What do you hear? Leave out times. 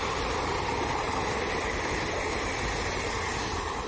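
Indian Railways ICF passenger coaches running past at speed.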